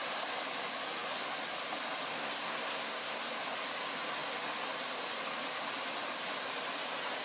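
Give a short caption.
Tall waterfall pouring down a steep rock face: a steady, loud rush of falling water.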